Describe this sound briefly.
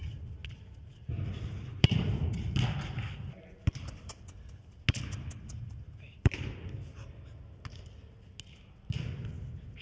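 Football being kicked and trapped on artificial turf.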